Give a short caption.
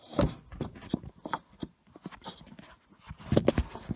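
Handling noise on a phone's microphone as the phone is moved about and fitted into a stand: irregular knocks, scrapes and rustling.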